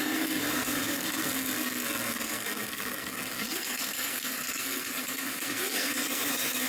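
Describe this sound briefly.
Motenergy ME1003 brushed DC motor spinning the motorcycle's drive off the ground, a steady whine over a clattering drive chain that is loose and still being adjusted.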